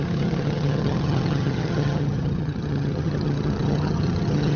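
Motorcycle engine running steadily while riding in traffic, its note changing a little over one and a half seconds in.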